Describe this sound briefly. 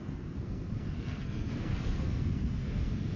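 Wind buffeting the microphone over the steady rush of ocean surf.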